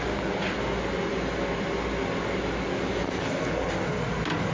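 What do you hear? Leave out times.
M7 railcar toilet flushing.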